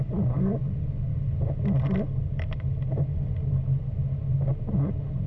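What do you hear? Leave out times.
Steady low rumble of a car's engine and tyres on a wet road, heard from inside the cabin, with the windshield wipers sweeping across the wet glass and squeaking several times.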